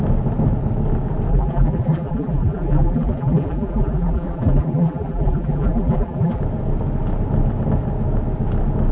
berlin, ohlauer str., waschsalon - tumble dryer
tumble dryer tumbling and drying. contact mic recording
Berlin, Germany